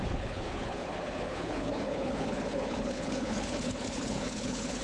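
Electric tailgate salt spreader running as it unloads, its drive rattling steadily while rock salt feeds out of the chute.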